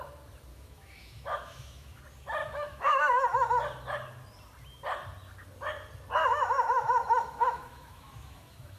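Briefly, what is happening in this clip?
A series of whining, wavering animal cries.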